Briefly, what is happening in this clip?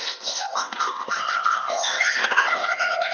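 Children and a woman laughing hard together. A few short bursts come first.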